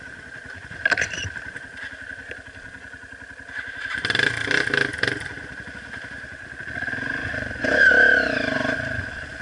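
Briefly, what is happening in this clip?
Red Honda trail bike's engine running at low speed on rough singletrack.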